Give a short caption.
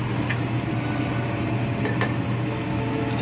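Ramen broth simmering in a frying pan, with scattered small pops and ticks over a steady low hum.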